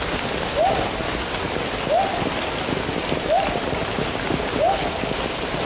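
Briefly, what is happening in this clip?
Steady watery hiss.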